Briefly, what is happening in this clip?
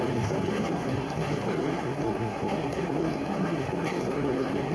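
Vintage electric streetcar running along its track, heard from inside the car: a steady rumble of wheels rolling on the rails, with scattered light clicks.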